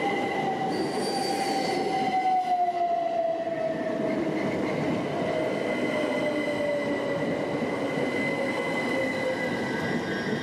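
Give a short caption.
c2c Class 357 Electrostar electric multiple unit running in alongside the platform, its rumble growing louder as it comes near.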